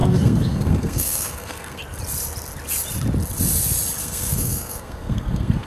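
Water splashing and sloshing around a wading angler's legs as he plays a hooked trout, with a man's low murmurs and grunts now and then.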